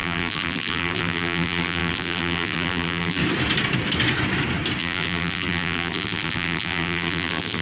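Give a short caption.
Small kiddie-ride train running round its circular rail track: a steady rumble with frequent light clicks and rattles from the wheels.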